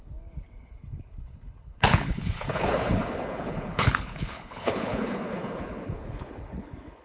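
Two shotgun shots at trap, about two seconds apart, each sudden and loud and trailing off in a long echo.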